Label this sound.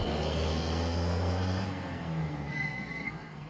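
vehicle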